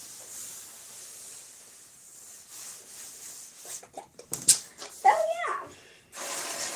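Water running steadily from a bathroom tap into the sink, starting suddenly near the end. Before it, a soft hiss of powdery hands rubbing over the countertop, a couple of sharp knocks and a short squeak.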